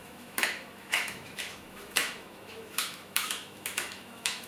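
Scissors snipping through the finger extensions of a latex glove: a series of short, sharp snips at an uneven pace, about two a second.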